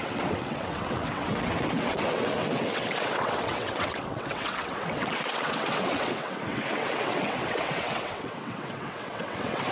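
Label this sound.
ocean waves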